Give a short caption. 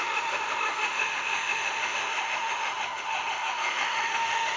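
Rikon 10-326 14-inch band saw running and resawing a pine board lengthwise, the blade cutting steadily through the wood over a steady whine from the saw.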